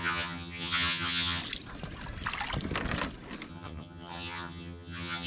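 Shallow water sloshing and splashing as a person wades and handles a cast net, with a few louder splashes about a half and two and a half seconds in.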